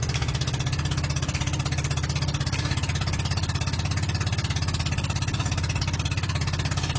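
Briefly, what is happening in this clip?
Engine of a motorized outrigger boat (bangka) running steadily as the boat moves through the water, a loud, even, low drone with a fast pulse.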